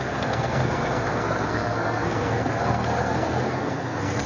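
T-34-85 tanks driving past one after another, their V12 diesel engines running with a steady loud drone alongside the noise of their tracks.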